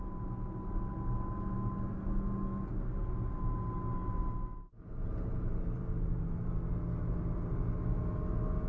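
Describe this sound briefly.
JCB Fastrac 4220 tractor's six-cylinder diesel engine running steadily under load while it pushes a snow plough, over a dense low rumble.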